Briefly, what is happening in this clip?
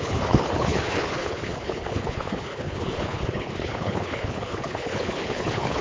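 Sea surf washing over a shallow rocky reef shore: a steady wash of water that swells and eases.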